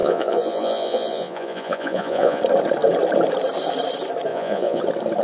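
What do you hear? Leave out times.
Scuba diver breathing underwater through a regulator.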